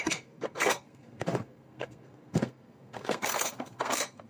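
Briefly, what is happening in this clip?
Plastic bowls, cups and metal utensils clattering as they are washed and stacked.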